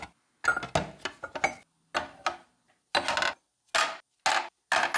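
Rusty steel parts of a disassembled DOKU AA-1.3B air hammer set down one after another into a clear plastic parts box, clinking against each other and knocking on the plastic in a string of short, sharp clatters.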